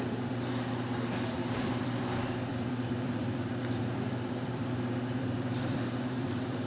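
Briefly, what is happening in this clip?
Daewoo washing machine running: a steady low electrical hum with an even hiss over it and a few faint clicks.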